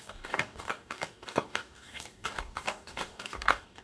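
A deck of tarot cards being shuffled by hand: irregular soft flicks and slaps of cards against each other, a few sharper ones near the end as cards spill from the deck.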